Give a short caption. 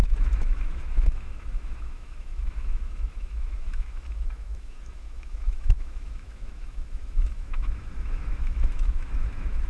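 Wind buffeting the microphone of a helmet camera on a mountain bike riding fast downhill, a heavy rumble, with a hiss of tyres on loose stony trail that swells and fades and scattered clicks and rattles from the bike over the rough ground.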